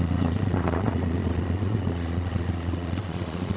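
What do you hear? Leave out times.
Motorcycle engine heard from the rider's seat, its pitch rising and falling as the bike speeds up and slows in traffic.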